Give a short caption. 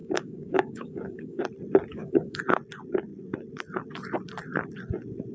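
Close-miked biting and chewing of crunchy dry clay chunks.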